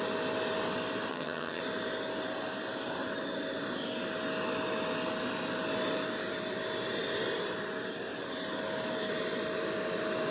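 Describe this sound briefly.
Bissell 3-in-1 vacuum, used as a hand vac, running steadily with a motor whine over the rush of air as its nozzle works a shag rug strewn with Cheerios.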